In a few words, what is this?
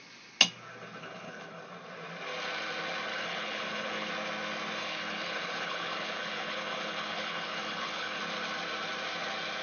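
grinder motor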